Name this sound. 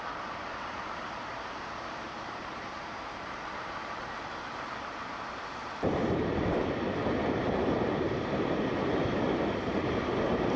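wind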